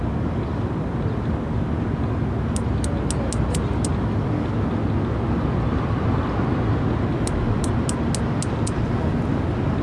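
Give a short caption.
Male Platypedia putnami cicada clicking its wings, the species' mating call.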